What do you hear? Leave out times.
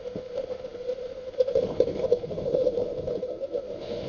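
Muffled underwater sound heard through a camera housing.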